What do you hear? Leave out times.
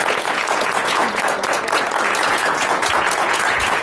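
Audience applauding: dense, steady clapping of many hands.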